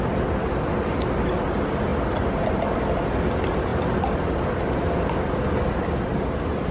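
Thick blended smoothie poured from a blender jar into a glass, with faint soft wet ticks and plops over a steady background noise.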